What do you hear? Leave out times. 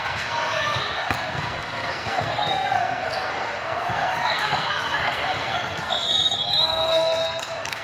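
Volleyball hall ambience: many overlapping voices of players and spectators, with sharp ball hits now and then and short high squeaks of shoes on the hardwood court.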